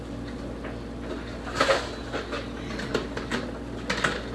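Light knocks and clatters of kitchenware being handled, as a bowl is fetched, scattered over a steady low hum.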